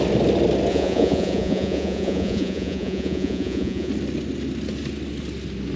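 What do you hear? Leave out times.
Snowmobile engine running steadily as it pulls away, towing a toboggan loaded with lumber.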